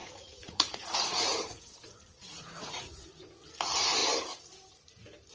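Metal spoon stirring thick, mushy rice and moong dal in an aluminium pressure cooker: a sharp clink against the pot about a second in, and two bursts of wet scraping and squelching, one just after the clink and one about four seconds in.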